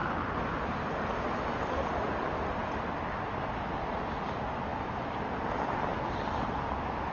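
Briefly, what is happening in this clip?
Steady city street traffic: cars driving past in a continuous wash of engine and tyre noise that swells and eases gently.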